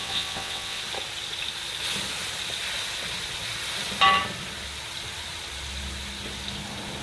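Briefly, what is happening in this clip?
Ground chili paste sizzling steadily in hot vegetable oil in a wok as it is scraped in with a wooden spatula, over the steady hum of a smoke-extractor blower.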